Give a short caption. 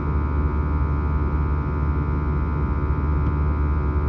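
Airbus A321's CFM56 turbofan engines running at steady thrust, heard inside the cabin: a loud, unchanging drone with several steady whining tones above it.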